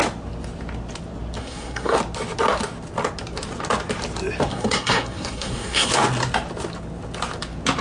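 Scissors slitting the packing tape on a cardboard record mailer, with irregular crinkles, clicks and scrapes of tape and cardboard. The loudest snaps come about a fifth of a second in and around six seconds in.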